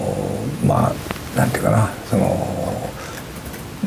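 A man's voice making a few short, hesitant murmurs and drawn-out filler sounds between phrases, with pauses in between.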